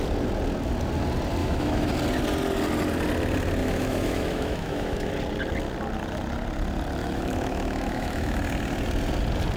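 Go-kart engines running, with one kart idling in the pit lane. The engine note weakens a little about halfway through.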